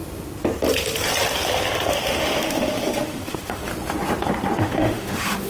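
Water poured from a wet-and-dry vacuum's collection tank into a plastic bucket, splashing for a couple of seconds from about a second in. Then come a few light plastic knocks and a thump near the end.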